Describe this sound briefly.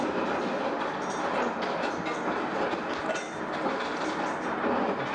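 Refrigerator door dispenser running into a cup: a loud, steady rushing with many small clicks and rattles throughout.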